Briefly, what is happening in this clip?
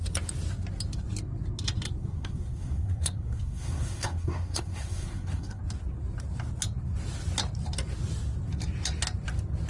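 Light, irregular metallic clicks and clinks from a small hand wrench turning the oil pump mounting bolts on a Harley-Davidson Sportster engine, over a low steady rumble.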